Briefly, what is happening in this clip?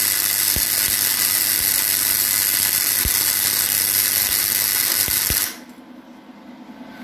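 MIG welding arc from a Cigweld WeldSkill 135 MIG welder running a bead on 3 mm steel plate: a steady loud hiss with scattered sharp pops.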